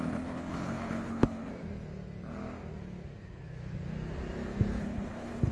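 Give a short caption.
Street traffic: a motor vehicle engine running by in a low, steady rumble.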